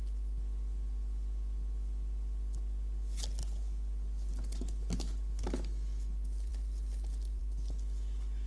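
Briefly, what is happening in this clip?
Steady low electrical hum with a buzz of overtones, the background noise of an external microphone, with a few brief scrapes and taps from the cardboard iPad Air 2 box being turned over in the hands.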